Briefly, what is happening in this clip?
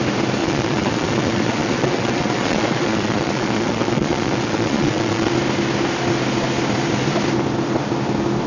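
Sawmill machinery running steadily, a constant mechanical hum with a low drone.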